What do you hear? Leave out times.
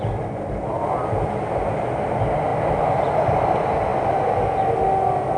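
Amusement ride car in motion: a steady mechanical rumble and whir.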